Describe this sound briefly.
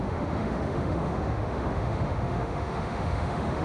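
Car driving at speed on a wet road.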